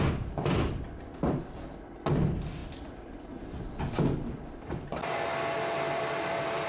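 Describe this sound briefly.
Sharp knocks on timber, about eight at irregular intervals, as old nails are worked out of the wall framing.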